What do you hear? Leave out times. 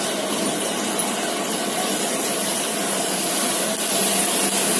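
Packaging being handled: a plastic bag crinkling and cardboard rustling in short bursts over a steady hiss.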